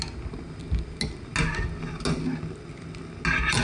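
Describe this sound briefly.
A saucepan of water with whole tomatoes boiling hard, a steady bubbling rumble.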